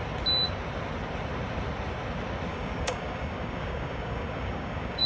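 BREEZOME ceramic tower space heater running with a steady fan hiss, and two short high beeps from its control panel about five seconds apart. A single sharp click comes midway.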